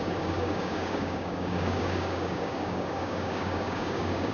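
A motorboat's engine running with a steady low drone, under rushing water and wind buffeting the microphone.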